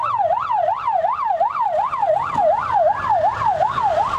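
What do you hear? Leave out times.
Police escort sirens.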